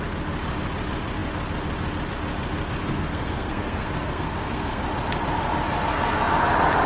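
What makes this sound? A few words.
road traffic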